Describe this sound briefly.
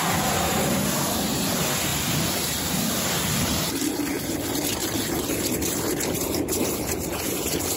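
Kranzle K7 pressure washer spraying a wheel with a steady hiss.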